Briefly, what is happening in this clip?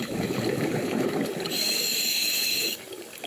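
Scuba diver breathing through a regulator underwater.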